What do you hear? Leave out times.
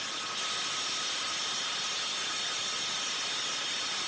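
Cordless 3/4-inch-drive Violeworks impact wrench hammering continuously at full power on an M24 bolt tightened to 1400 Nm, straining to break it loose. It starts abruptly and runs at an even level throughout.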